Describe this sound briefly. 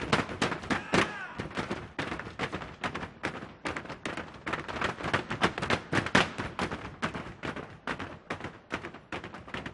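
Long wooden poles pounded on a stage floor in a fast, tight rhythm by a percussion troupe, a stick-percussion routine.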